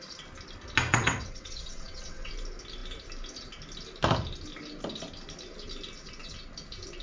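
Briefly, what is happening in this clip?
A pot cooking on a gas stove gives a steady, watery hiss.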